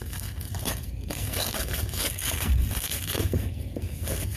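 Clear plastic shrink wrap crinkling and tearing as it is peeled off a boxed set by hand, in a run of irregular crackles.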